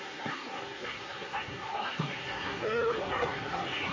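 Children's voices calling and shouting to each other across a football pitch, faint and distant, in short high-pitched calls.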